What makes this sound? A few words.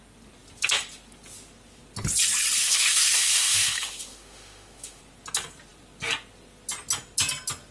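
water tap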